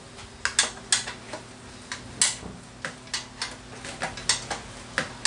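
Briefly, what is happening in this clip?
Irregular metallic clicks and clinks of hand tools against scooter parts, over a steady low hum.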